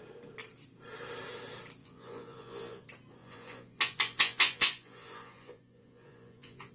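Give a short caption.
Small metal parts of a nitro RC engine being handled and worked apart by hand.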